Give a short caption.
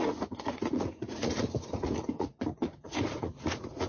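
A knife slitting the packing tape and cardboard along the top of a box, in irregular scraping and tearing strokes.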